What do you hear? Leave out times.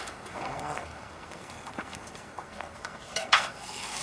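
Low outdoor background.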